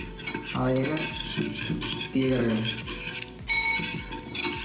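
Metal spoon stirring a thin spiced liquid in a ceramic bowl, with rapid clinks and scrapes as it hits the bowl's sides. Two short sounds that fall in pitch come about a second in and again near the middle.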